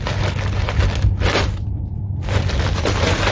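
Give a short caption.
Thin black plastic mailing bag crinkling and rustling as it is pulled open and shaken.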